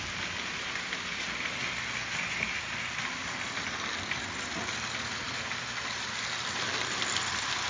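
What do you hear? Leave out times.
Prewar Lionel O gauge tinplate trains running on three-rail track: a steady metallic clatter of wheels on the rails with a low motor hum underneath.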